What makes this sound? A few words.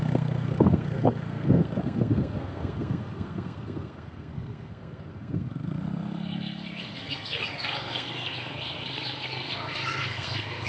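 motorcycle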